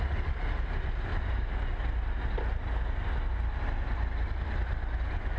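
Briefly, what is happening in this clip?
Honda NC700X motorcycle's parallel-twin engine running as the bike pulls away and gathers speed.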